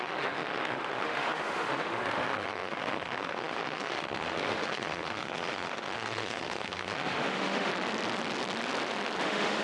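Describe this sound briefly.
Wind rushing over the microphone on a moving motorcycle, with the engine's hum faintly underneath.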